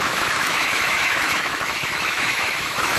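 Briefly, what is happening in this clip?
Two trains passing each other at speed, heard from the open door of one of them.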